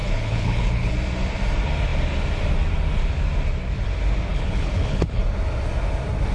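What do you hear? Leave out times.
2018 Volvo XC90 D5's four-cylinder diesel engine and tyres heard from inside the cabin while driving at low speed: a steady low rumble.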